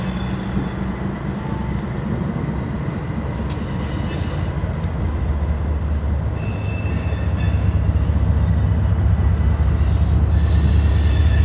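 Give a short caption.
Freight train of coal gondolas rolling past on a curve.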